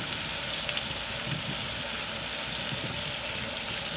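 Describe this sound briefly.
Brussels sprouts sizzling in hot fat in a non-stick frying pan.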